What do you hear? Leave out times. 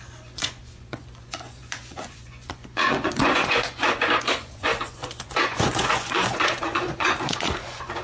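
A knife cutting and scraping through the tape and cardboard of a box in irregular strokes, mixed with knocks and rustles as the box is handled.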